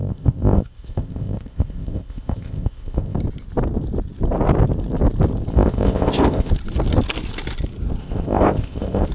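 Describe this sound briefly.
Mountain bike running fast down a bumpy dirt trail: a continuous rumble of knobby tyres on the ground with constant irregular knocks and rattles from the bike frame and parts over bumps, and wind buffeting the microphone.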